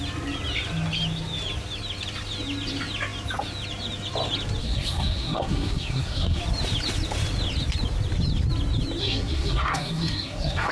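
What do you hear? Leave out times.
Chickens clucking in a coop, short separate clucks scattered through, over a dense spread of faint high chirping and a steady low hum.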